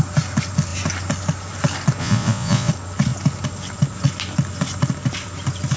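Quail pecking at grain on a sheet of cardboard: a steady run of short, dull taps, about four to five a second.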